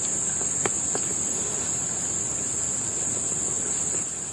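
Steady, high-pitched insect chorus, with two faint clicks about a second in.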